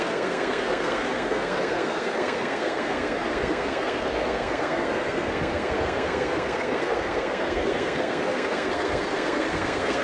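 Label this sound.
stream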